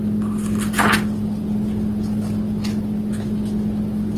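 Pages of a hardcover book being flipped by hand: soft paper rustles, with one louder page turn about a second in. A steady low hum runs underneath.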